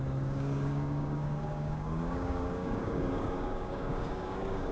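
The two-stroke twin engine of a 1999 Sea-Doo GTX Limited runs hard under way, with rushing water. Its pitch steps up sharply about two and a half seconds in as the revs rise, then holds at the higher pitch.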